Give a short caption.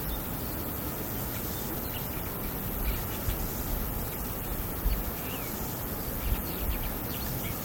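Outdoor nature ambience.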